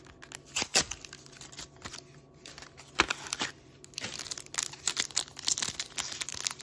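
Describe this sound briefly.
Foil wrapper of a One Piece trading-card booster pack being torn open and crinkled by hand.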